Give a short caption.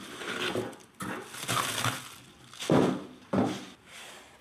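Bubble wrap and a cardboard shipping box rustling and crinkling as a packed box is pulled out and unwrapped by hand.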